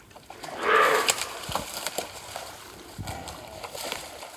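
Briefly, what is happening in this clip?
Splashing and sloshing in shallow, muddy creek water as two whitetail bucks with locked antlers struggle, with scattered knocks.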